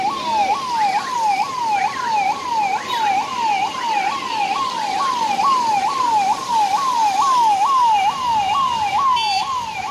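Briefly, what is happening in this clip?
A siren sounding a fast, even wail.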